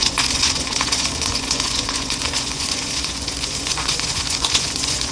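Starch-coated oysters sizzling in hot oil in a stainless steel frying pan, searing over medium heat to brown. A steady sizzle with scattered pops and crackles.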